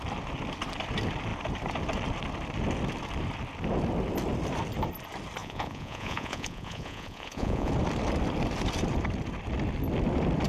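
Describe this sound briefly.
Mountain bike ridden fast down rocky dirt singletrack: wind buffeting the microphone over the clatter and rattle of the bike and its tyres on loose stones.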